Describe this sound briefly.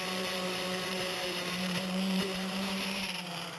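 Black & Decker electric sander running steadily as it sands the edge of a panel.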